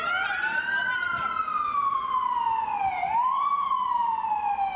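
Loud emergency-vehicle sirens wailing, two overlapping slow wails whose pitch sweeps up and down. One dips low and climbs again about three seconds in.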